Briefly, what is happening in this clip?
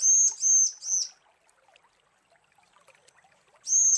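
Female bar-winged prinia (ciblek) calling to males.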